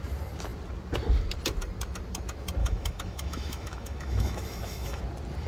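Pickup truck engine idling with a steady low rumble, and a fast run of clicks about a half to two and a half seconds in: the turn-signal flasher hyperflashing because the new LED bulbs draw too little current.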